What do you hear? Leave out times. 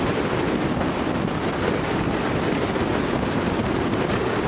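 Steady rushing noise of wind and road from a moving vehicle, with no distinct events.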